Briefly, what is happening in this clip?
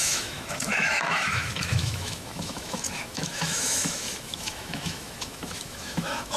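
Chopsticks clicking and scraping against a plate as sauce is stirred into noodles.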